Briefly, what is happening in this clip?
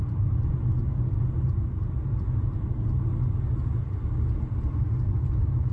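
Steady low rumble of road and engine noise heard inside a moving car's cabin at highway speed.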